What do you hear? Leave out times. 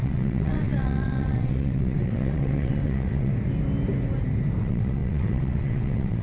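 Nozomi Tokaido Shinkansen bullet train running at speed, heard inside the passenger car: a steady, dense low rumble with a thin, steady high tone over it.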